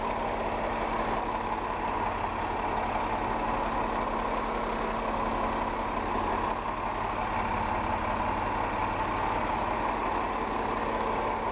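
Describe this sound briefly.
Boat engine-bay machinery running steadily.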